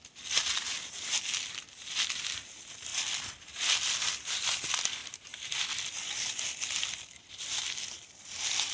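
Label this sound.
footsteps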